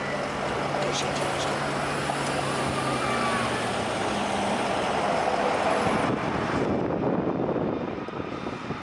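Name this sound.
freight train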